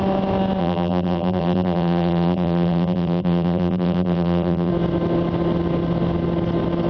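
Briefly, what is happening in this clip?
Honda CB400 Super Bol d'Or's inline four-cylinder engine running steadily under way.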